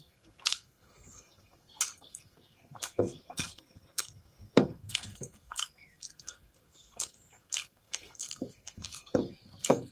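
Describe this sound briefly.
Close-up sounds of a person eating rice and potato-eggplant curry by hand: wet chewing and lip smacks, with fingers squishing and scraping the rice around a stainless steel plate.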